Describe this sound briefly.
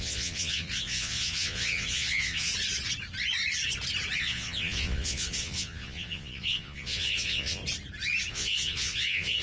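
A flock of budgerigars and cockatiels chattering, an unbroken twittering of many short chirps and squawks overlapping one another.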